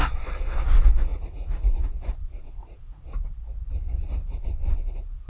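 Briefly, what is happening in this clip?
Typing on the Asus ROG Strix Hero Edition laptop keyboard: a run of light, irregular key clicks while a password is entered, with some handling of the laptop.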